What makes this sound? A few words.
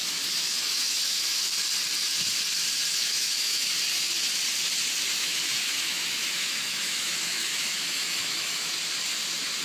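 model train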